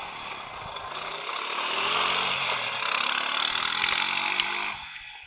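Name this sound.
ATV engine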